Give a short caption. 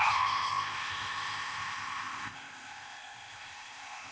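Road Rippers toy 4x4 SUV's battery motor and gears whirring as it drives off across a hard floor.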